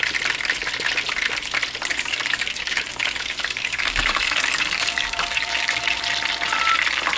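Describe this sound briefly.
Beer-battered burbot chunks deep-frying in a saucepan of hot oil, sizzling steadily.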